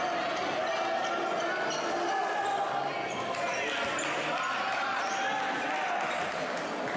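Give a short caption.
Handball game in a large sports hall: the ball bouncing on the wooden court and players' voices shouting, all echoing.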